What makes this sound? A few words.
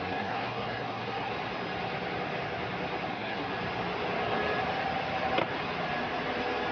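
machinery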